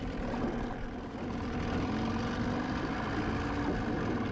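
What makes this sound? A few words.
outboard motor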